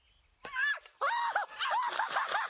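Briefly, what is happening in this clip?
A quiet start.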